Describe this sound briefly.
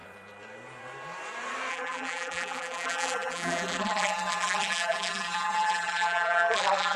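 Rally car's turbocharged four-cylinder engine accelerating hard.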